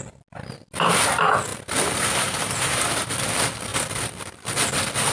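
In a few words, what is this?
glass bowl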